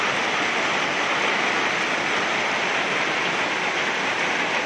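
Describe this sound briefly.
Steady rain falling on a wet paved yard, an even hiss with no let-up.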